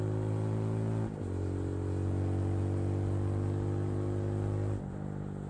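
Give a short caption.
TVS Apache RTR 200 4V's single-cylinder engine under way.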